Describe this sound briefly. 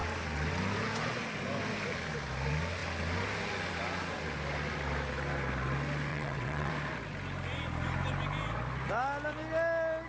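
Engine of a lifted Nissan Patrol 4x4 working under load as it crawls over a steep rutted dirt step.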